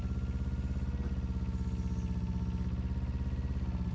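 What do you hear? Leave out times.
2004 Daewoo Solar 010 mini excavator's small Yanmar engine running steadily, with a whine that wavers up and down in pitch as the hydraulic control levers are worked.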